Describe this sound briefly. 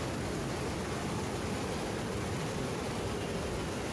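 Monsoon-swollen mountain river rushing over boulders in rapids: a steady, even wash of white water.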